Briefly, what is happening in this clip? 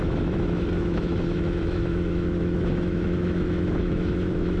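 A 2022 BMW S 1000 R's inline-four engine running steadily at cruising speed under a ride, mixed with wind and road noise.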